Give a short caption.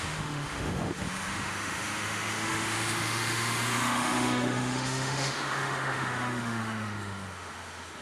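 Alfa Romeo Giulietta 1.6 JTDm-2 four-cylinder turbo-diesel with its electric exhaust bypass valve open, driving past.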